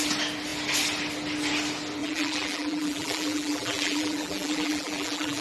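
Centrifugal blower fans of a fibre-processing line running steadily: a constant hum under a rush of air, with the hiss swelling and easing irregularly.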